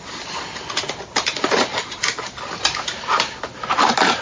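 Scissors snipping and cardboard toy packaging being handled: a string of small clicks and rustles, with a louder burst of handling noise near the end.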